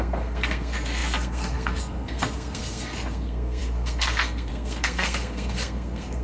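Steady low hum with scattered soft rustles and light clicks from a person moving about and shifting their clothing.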